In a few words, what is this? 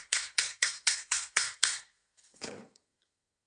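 metal knocking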